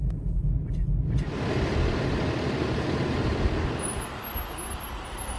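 Low engine and road rumble inside a moving car for the first second or so, then an even rushing noise across low and high pitches for the rest, with faint high chirps near the end.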